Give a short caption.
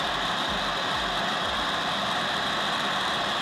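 Gas brazing torch burning with a steady loud rushing flame as it heats the copper joint of a refrigerator's filter-drier for brazing, with a low pulsing flutter underneath at times.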